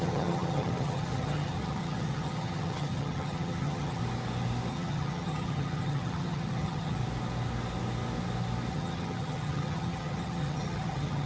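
Diesel freight locomotives running with a steady, unchanging drone: a low hum with overtones.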